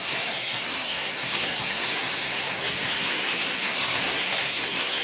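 Loud, steady din of powerloom weaving machinery running, an even mechanical noise without pauses.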